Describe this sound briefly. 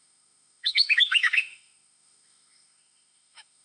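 Caged decoy bulbul calling to lure wild bulbuls: bouts of rapid chattering chirps.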